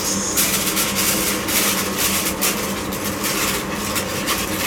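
Aluminium foil crinkling faintly as it is wrapped and pressed over the end of a cardboard tube: a run of quick, small rustles starting about half a second in.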